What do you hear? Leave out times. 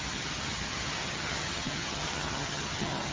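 Steady hiss of shipyard workshop noise, with a few scattered metal knocks and clanks.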